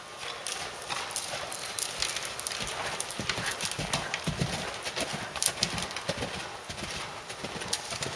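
Hoofbeats of a Canadian Warmblood moving under saddle on the dirt footing of an indoor arena, a steady run of muffled strikes that grows louder in the middle as the horse passes close by.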